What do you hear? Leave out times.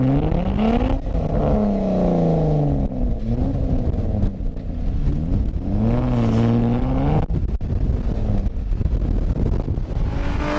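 Jeep Wrangler engine revved up and let fall again and again as the Jeep claws its way up a steep, loose sand ridge.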